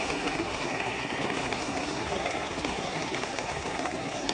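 Floured trout pieces frying in hot oil in a pan over a wood fire: a steady sizzle with a few faint pops.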